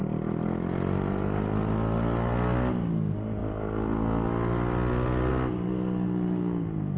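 Yamaha MT-15's 155 cc single-cylinder engine pulling through the gears from the rider's seat. The revs climb for about three seconds, drop sharply at an upshift, climb again, then fall away as the throttle eases near the end.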